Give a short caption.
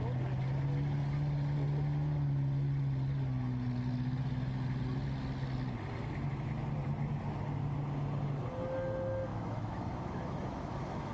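Unimog 404's engine running at a steady low speed, its pitch stepping up and down a few times.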